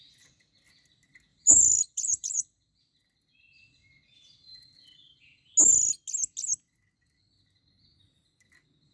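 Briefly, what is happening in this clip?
Male blue-crowned hanging parrot (serindit) calling to a female.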